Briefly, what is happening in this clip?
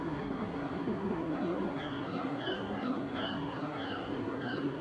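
Steady rumble of a train.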